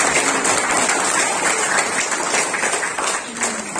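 A crowd applauding, many hands clapping together, dying away over the last second or so.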